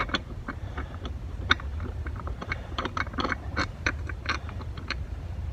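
Light, irregular metallic clicks and taps, some in small clusters, as wheel nuts are handled and fitted onto the hub studs of a mower's red steel front wheel rim.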